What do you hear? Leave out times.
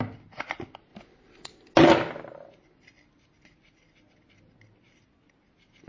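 Metal hand tools (adjustable wrench, screwdriver, pliers) clinking, knocking and scraping against the metal parts of a vacuum cleaner motor as it is taken apart. Scattered clicks are heard.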